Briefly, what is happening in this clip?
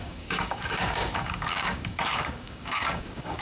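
Hand ratchet clicking in short bursts on the back-swings as bolts are snugged down in turn, about a dozen bursts with short pauses between.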